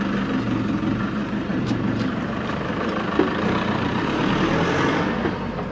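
A vehicle engine idling steadily, with a wider rush of noise swelling about three and a half to four and a half seconds in and then easing off.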